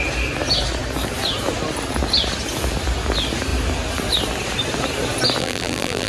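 A small bird calling over and over: a short, high, falling note about once a second, above a steady low rumble of outdoor background noise.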